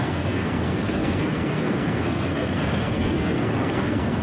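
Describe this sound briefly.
Double-stack container freight cars rolling past: a steady rumble of steel wheels on rail, with clicking as the wheels cross rail joints, slowly growing louder.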